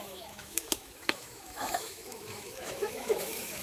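Three sharp metal clicks within the first second and a half, from barbecue tongs and a spatula knocking on a charcoal grill's wire grate as food is turned, followed by faint voices.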